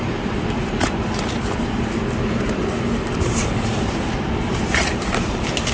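Cardboard box flaps being pulled open and handled, with one sharp tap about a second in and a few brief crackles near the end. A steady low background rumble runs under it.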